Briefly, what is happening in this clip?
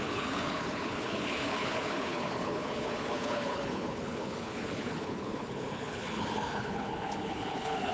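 Regional passenger train approaching and passing along the station platform.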